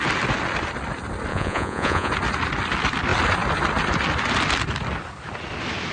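Strong wind buffeting the phone's microphone while riding along an open road: a loud, rough rush with a deep rumble, easing briefly about four and a half seconds in.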